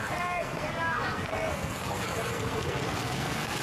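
A motor vehicle engine running, growing gradually louder, with wind on the microphone. Faint voices can be heard in the first second and a half.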